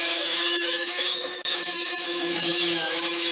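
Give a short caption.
Table saw running and ripping pine boards: a steady motor whine under the rough rasp of the blade through the wood.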